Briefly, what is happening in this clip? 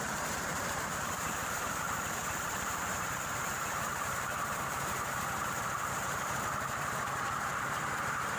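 Motorised corn sheller running steadily under load, an even engine hum under the dense noise of the machine shelling unhusked ears of corn.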